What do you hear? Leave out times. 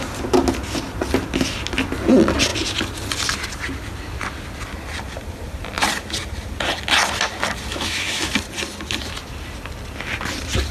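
A sheet of paper being folded and creased by hand on a tabletop: faint, irregular rustling and crinkling.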